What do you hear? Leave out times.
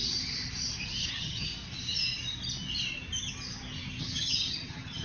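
Many birds chirping and calling over one another in a dense chorus of short high chirps and quick whistles, with no let-up.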